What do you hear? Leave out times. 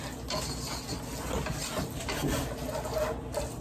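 Silicone whisk stirring a spice mixture in a pot: soft scraping against the pan with a few light taps.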